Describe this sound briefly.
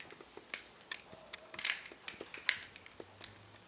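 Balisong (butterfly knife) being flipped through a full twirl, a throw and a catch: irregular light clicks and clacks of the handles swinging on their pivots and meeting.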